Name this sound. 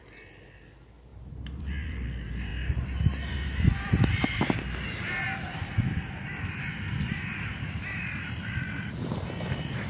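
crow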